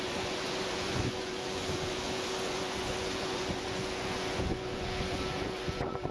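Wind buffeting the camera microphone, a steady rushing noise with a faint steady hum underneath. The rushing thins out about five and a half seconds in.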